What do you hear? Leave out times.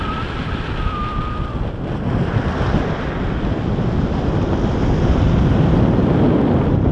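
Wind rushing over the camera microphone during a tandem paraglider flight, a loud, steady rush.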